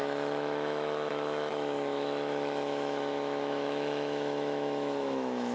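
Portable fire pump engine running flat out at high revs, feeding water to the hose lines, with one steady engine note that drops slightly about five seconds in.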